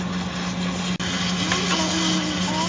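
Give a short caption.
Taro leaves and onions in coconut milk sizzling and simmering in a nonstick pan while a spatula stirs them.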